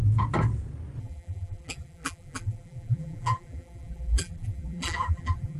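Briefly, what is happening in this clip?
Stainless steel tongs clicking and tapping against a ceramic plate as fried patties are set down: about a dozen light, irregular clicks, some with a short ring.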